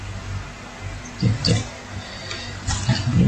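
Computer mouse clicks, a few scattered single clicks, with a couple of faint low murmurs from a voice.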